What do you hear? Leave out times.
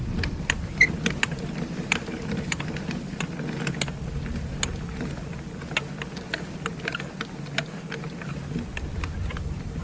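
A ratchet handle clicking irregularly as it turns a torque multiplier, working a frozen wheel lug nut loose, over a steady low rumble.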